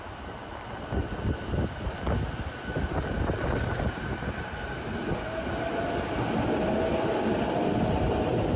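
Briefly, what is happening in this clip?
E233-series electric multiple unit pulling out of a station platform: its traction motor whine rises as it gathers speed and the wheel and car noise swells as the cars run past. Later the sound drops and gives way to sharp rail clacks, as a train comes over points.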